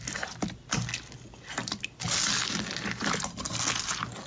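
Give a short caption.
A hand presses and squishes crunchy slime, clear slime packed with purple chunks, in a bowl. It gives a dense, uneven run of crackles, pops and crunches.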